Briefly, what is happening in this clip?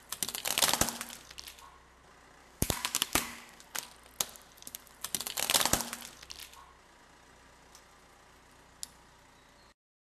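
Plastic abacus toy cracking and snapping under a slowly rolling car tyre, in several dense bursts of crunching with scattered single clicks between them. A low steady hum of the car's engine idling lies underneath.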